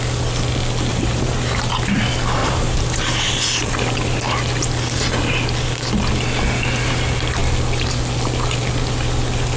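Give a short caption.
Close-miked chewing of cheese-covered fried chicken, with small wet clicks and lip smacks scattered throughout. A steady low hum runs underneath.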